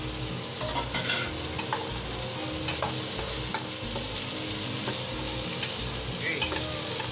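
Chopped garlic, onion and ginger sizzling in hot oil in an aluminium pressure-cooker pot, stirred with a wooden spoon that scrapes and taps against the metal now and then: aromatics being sautéed just after the garlic goes in.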